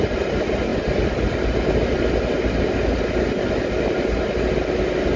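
Steady low rumble of a car driving, its engine and tyre noise heard from inside the cabin, with a faint steady hum.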